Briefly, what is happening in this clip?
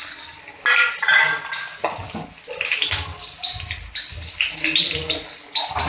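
Chopped onions frying in hot oil in a kadhai, sizzling with irregular crackles and spits, just after they were added to the oil.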